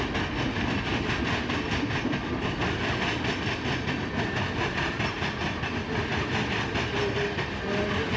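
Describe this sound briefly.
A freight train's cars rolling past close by: a steady loud rumble with fast, continuous clatter of wheels over the rails.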